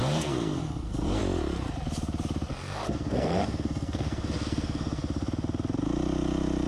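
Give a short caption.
Single-cylinder four-stroke engine of a 2009 Honda CRF250X enduro bike being ridden.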